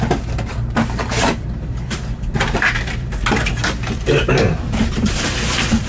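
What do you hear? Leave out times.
Plastic shrink-wrap and cardboard of a Panini Select basketball hobby box being torn and opened, with irregular crinkling and rustling as the card packs are handled.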